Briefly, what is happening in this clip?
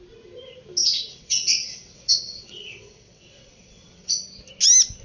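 Van Hasselt's sunbird calling: a run of short, sharp, high chips.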